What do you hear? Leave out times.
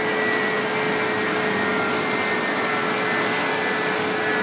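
Jet engines of Air Force One, a four-engine Boeing VC-25A (747), running at idle on the ground: a steady jet hiss with a constant hum and a faint whine that slowly falls in pitch.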